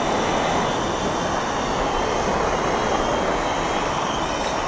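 XK X300 quadcopter's motors and propellers whining steadily in flight, a faint set of high tones, under wind noise on the microphone.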